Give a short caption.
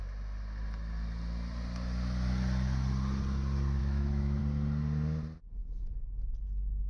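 Vauxhall Astra GTE 16v's 16-valve four-cylinder engine pulling away, its pitch rising slowly as the car gathers speed.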